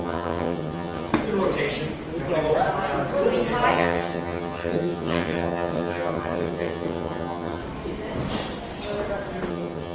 NYC, empire state building, observation deck 86th floor, inside;
NY, USA, 14 February